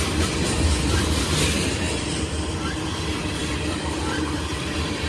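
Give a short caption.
Freight train of covered hopper and tank cars passing close at speed: a steady rumble of steel wheels on rail, with faint repeated clicks as the wheels cross rail joints.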